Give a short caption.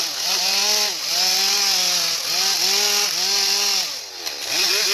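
Two-stroke chainsaw cutting into a log.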